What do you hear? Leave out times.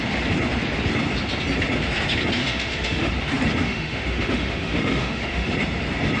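Freight train of loaded car-carrier wagons rolling past at close range, the wheels clicking steadily over rail joints above a continuous rolling hiss.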